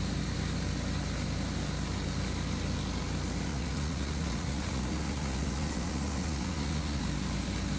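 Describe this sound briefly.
Hot-water pressure washer's engine (a Honda iGX800 V-twin on a 10 gpm, 3000 psi skid unit) running steadily under load.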